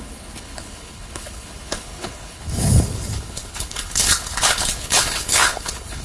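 Trading-card pack wrapper being torn open by hand: a rustle about two and a half seconds in, then a run of sharp crinkling tears for about two and a half seconds.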